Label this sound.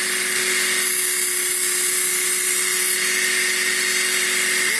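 belt sharpener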